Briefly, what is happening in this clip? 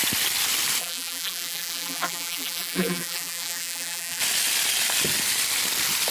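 Marinated chicken drumsticks sizzling in hot oil in a frying pan: a steady frying hiss, with a few light knocks.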